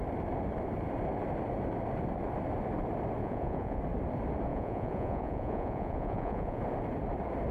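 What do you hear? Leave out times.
Steady wind rumble on the microphone from a Suzuki GS500 motorcycle being ridden, with its engine and road noise underneath.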